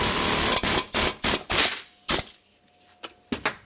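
Pneumatic air hammer driving a valve guide out of a cast-iron Ford 172 diesel cylinder head: one long burst of hammering, then several short bursts, then a few fainter knocks near the end.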